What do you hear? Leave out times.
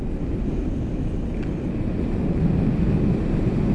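Steady low rumble of wind buffeting a handheld action camera's microphone in paragliding flight.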